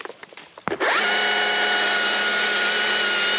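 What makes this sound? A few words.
chainsaw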